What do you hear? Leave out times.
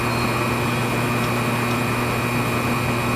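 Wood lathe motor running steadily with a hum, spinning the pen blanks.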